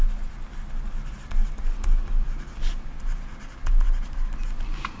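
Stylus scratching across a tablet screen as words are handwritten, a run of short, faint strokes.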